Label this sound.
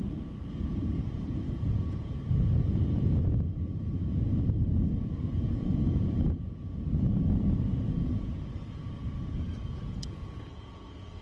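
thunder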